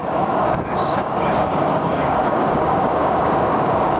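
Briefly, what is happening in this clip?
Wind rushing through the open cabin of a Ford Mustang convertible with the top down, with tyre and road noise, driving at speed.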